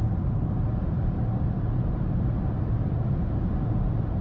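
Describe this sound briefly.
Inside the cabin of a Toyota Corolla 1.6 Valvematic cruising at steady motorway speed: a steady low drone of tyre and road noise mixed with the four-cylinder petrol engine running evenly.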